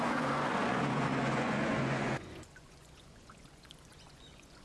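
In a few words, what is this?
telephone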